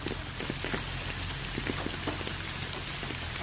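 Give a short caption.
Steady rain falling, with many individual drops ticking out of the even hiss, over a low steady rumble.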